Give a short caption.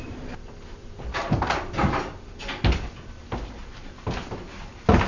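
A door opening with a click and a short squeak.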